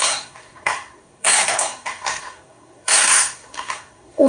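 Small pieces dropped one at a time into small glass jars, each landing with a sharp clink and a short glassy ring; several clinks about a second or so apart. A child's voice speaks a counting word near the end.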